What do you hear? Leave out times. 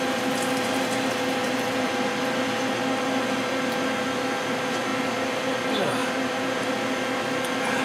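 Metalworking machine running steadily.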